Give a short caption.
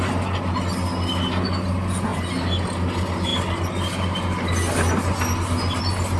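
Bulldozer working: its diesel engine runs steadily under high, thin metallic squeals from the steel crawler tracks.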